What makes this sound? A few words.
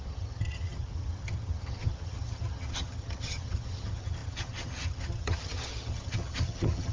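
wood handling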